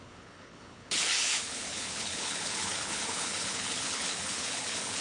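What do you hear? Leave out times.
Suction shower head spraying water.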